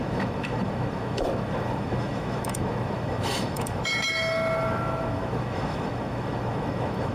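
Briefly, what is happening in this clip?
Hand tools clicking and tapping against the plastic housing of a DeWalt angle grinder as its screws are worked, a few sharp clicks spread out, over a steady room hum.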